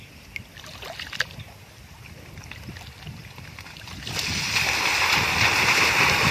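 Bicycle wheels ploughing through shallow muddy water: a dense splashing that sets in about three and a half seconds in and grows louder as the bike and the runner pushing it churn through the pond.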